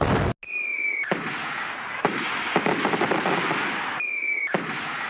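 Fireworks: a short falling whistle about half a second in and another about four seconds in, each followed by a long spray of crackles and pops. The crackle fades out at the end.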